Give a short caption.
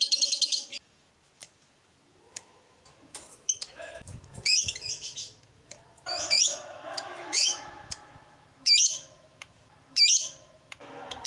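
Lovebird singing the long chatter that hobbyists call 'ngekek panjang'.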